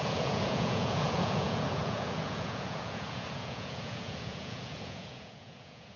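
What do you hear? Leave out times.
Sea waves breaking and washing over a pebble beach, a steady hiss that swells and recedes in slow surges.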